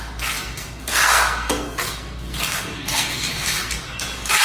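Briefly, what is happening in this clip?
Wet cement mortar being thrown by hand onto the side of a concrete staircase and worked with a trowel: irregular splats and scrapes.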